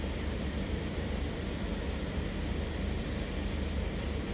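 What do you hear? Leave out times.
Steady low rumble heard inside a Sydney Trains K set double-deck electric train carriage running at speed, with no break or change.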